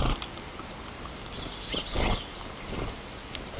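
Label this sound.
sparrow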